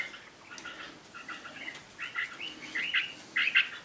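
Small birds chirping in quick, repeated bursts, sparse at first and busier in the second half.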